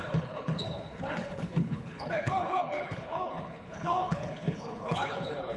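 Basketball dribbled on a sports hall floor: repeated low thuds at an uneven pace, echoing in the large hall, under the voices of spectators talking.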